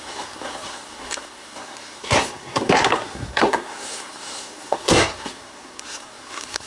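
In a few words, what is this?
knocks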